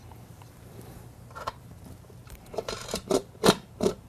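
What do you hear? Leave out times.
Scattered small clicks and knocks as an all-metal G scale model locomotive is handled and shifted on its metal shipping plate.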